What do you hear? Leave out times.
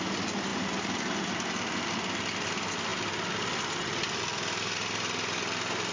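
Small gasoline engine of a powered reel lawn mower running steadily as the mower is pushed across the grass.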